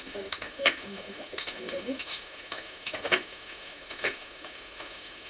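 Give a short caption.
Onions, green chillies and ginger-garlic paste sizzling in hot oil in a pressure cooker while being stirred.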